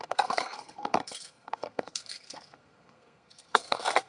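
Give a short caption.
Metal spoons clinking and rattling against each other and a clear plastic storage box as they are handled, with cloth rustling. It comes in two spells.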